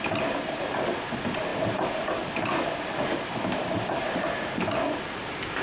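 Mechanism of a small Ericsson caloric hot-air engine clicking as its flywheel is turned by hand: irregular sharp clicks about once or twice a second over a steady hiss. The sound cuts off suddenly near the end.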